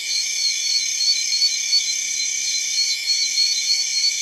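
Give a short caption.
Night chorus of calling insects and frogs in tropical forest: several steady high-pitched trills layered over one another, one of them pulsing rapidly, going on without a break.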